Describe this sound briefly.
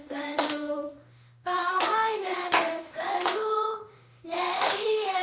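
Children singing an Ethiopian Orthodox mezmur together, unaccompanied, in short phrases with brief pauses between them, with hand claps sounding in time with the singing.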